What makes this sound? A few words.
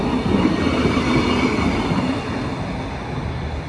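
train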